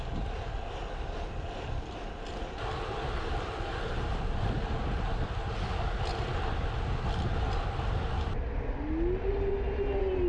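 Heavy wind rush and road rumble on a camera riding along with a road-bike race at speed, loud and steady. Near the end a single tone glides up and then back down.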